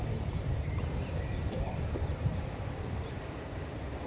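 Outdoor background: a steady low rumble with a few short bird chirps near the end.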